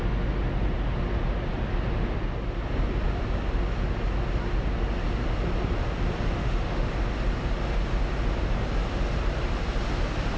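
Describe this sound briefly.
Wind buffeting the microphone on a moving ship's open deck over the steady rush of the sea and wake, with a faint steady hum underneath.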